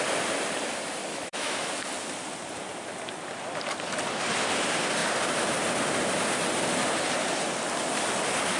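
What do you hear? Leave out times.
Surf of a rough Black Sea breaking on the shore: a loud, rushing wash that swells and eases, falling back in three short lulls between waves.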